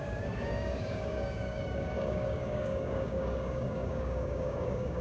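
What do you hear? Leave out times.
Radio-controlled boat's electric motor whining from out on the water, a steady high whine whose pitch slowly sags.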